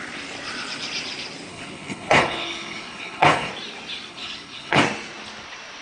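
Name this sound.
baking pan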